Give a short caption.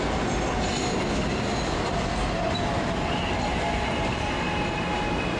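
A SEPTA Market–Frankford Line train of Kawasaki M-4 cars pulling into the platform.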